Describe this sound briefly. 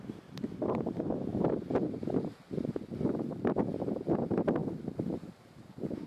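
Wind buffeting the microphone in uneven gusts.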